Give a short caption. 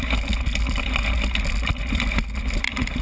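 Mountain bike ridden over a bumpy grass track, picked up by a GoPro mounted on the bike: a steady low rumble with constant rattling and clatter from the bike over the bumps.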